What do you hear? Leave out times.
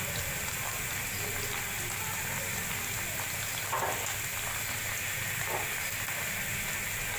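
Bread slices sizzling steadily as they shallow-fry in hot oil in a frying pan, with a few short knocks along the way.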